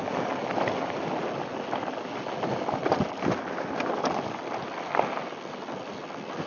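Mountain bike rolling fast down rocky gravel singletrack: a steady crunch of tyres on loose stones, with scattered sharp knocks and rattles as the bike hits rocks, heard through a helmet-mounted GoPro.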